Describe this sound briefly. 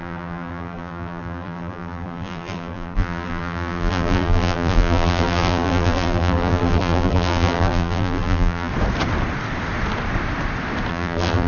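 Strong wind gusting against a tent, the fabric flapping and crackling, with wind rumble on the microphone.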